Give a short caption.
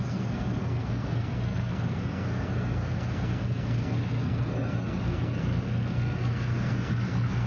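A steady low engine drone with a constant hum.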